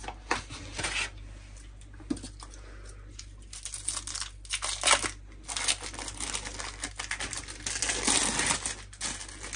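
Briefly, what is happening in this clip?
Intermittent crinkling and tearing of thin plastic wrap as processed cheese slices are peeled from their wrappers, along with the rustle of a paperboard burger box being handled.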